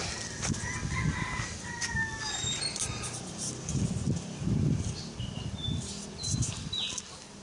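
A rooster crows once, a drawn-out call starting about half a second in, over repeated low thumps, with a few short high chirps later on.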